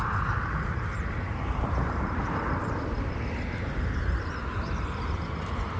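Jet engine noise of an Airbus A320neo rolling on the runway: a steady rushing noise over a heavy low rumble, slowly shifting and easing slightly towards the end.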